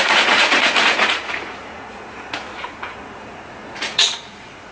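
A plastic shaker bottle of whey protein shake being shaken hard, a quick rattling slosh lasting about a second and a half. Then a few plastic clicks and a sharp snap near the end as the lid comes off and is set down.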